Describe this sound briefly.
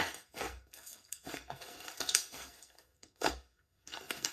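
Slime being squished and pressed by hand, giving irregular sticky squelches, pops and crackles.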